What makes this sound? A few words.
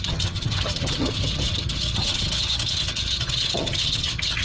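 water splashing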